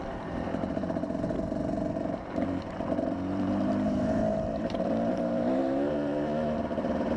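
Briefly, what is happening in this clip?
2005 Kawasaki KDX220R's two-stroke single-cylinder dirt-bike engine running under way on a trail ride, its revs rising and falling with throttle and gear changes.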